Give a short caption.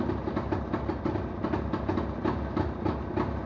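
Jawa 350 motorcycle's two-stroke twin engine idling steadily with a fast, even beat.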